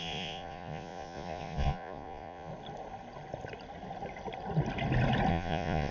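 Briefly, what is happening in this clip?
Scuba diver breathing through a regulator underwater.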